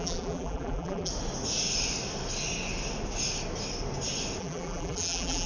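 Electric pet nail grinder filing a parrot's claws: a high-pitched rasping hiss that comes and goes in short stretches as the grinder touches and leaves the nail.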